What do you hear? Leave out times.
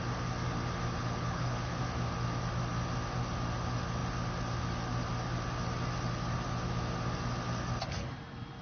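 Old York 3.5-ton R22 heat pump outdoor unit running with a steady compressor hum.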